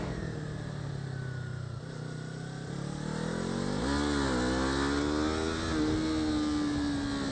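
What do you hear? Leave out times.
First-generation Yamaha R3's 321 cc parallel-twin engine heard from on the bike, its revs climbing and falling several times as it accelerates out of corners and eases off into the next ones.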